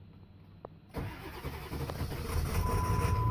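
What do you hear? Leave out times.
Ford 7.3 L Powerstroke V8 turbodiesel cold-started with only one bank of glow plugs working.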